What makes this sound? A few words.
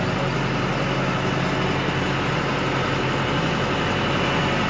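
tractor engine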